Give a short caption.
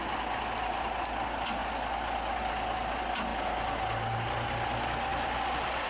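Komatsu wheel loader's diesel engine running steadily.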